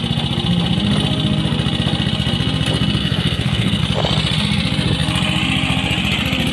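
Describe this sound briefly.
Small air-cooled engine of a walk-behind rice transplanter running steadily under load as the machine plants seedlings through a flooded paddy.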